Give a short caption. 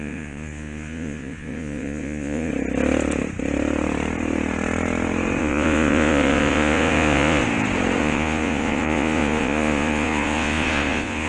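Honda dirt bike's single-cylinder four-stroke engine running steadily while riding, heard from the rider's helmet.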